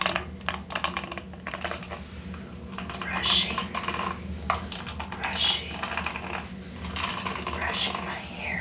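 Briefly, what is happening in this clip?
Long fingernails tapping and clicking rapidly on a plastic Wet Brush paddle hairbrush, with soft whispering mixed in.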